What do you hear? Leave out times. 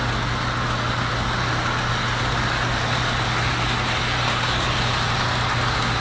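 Electric model train set running steadily around its oval of track, with the small motor whirring and the wheels rolling on the rails, over a steady low hum.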